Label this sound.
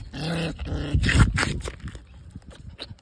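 dog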